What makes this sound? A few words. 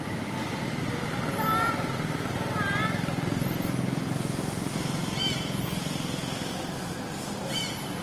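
ambient noise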